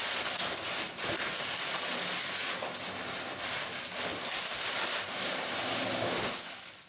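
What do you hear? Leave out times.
Inflatable air-cushion plastic packaging crinkling and rustling as it is handled and pulled out of a cardboard box.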